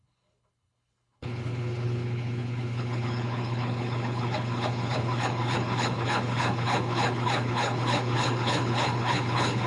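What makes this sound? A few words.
drill press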